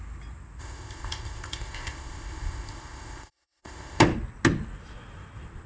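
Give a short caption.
Sharp metallic knocks from tools working at the injectors of a BMW diesel engine.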